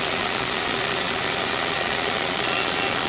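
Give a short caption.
TimberKing 2220 portable bandsaw mill's engine running at idle.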